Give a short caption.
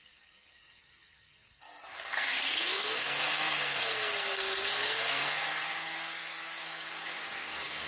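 Angle grinder cutting through a steel track rod end.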